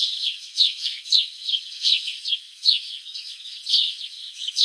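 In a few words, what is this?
songbirds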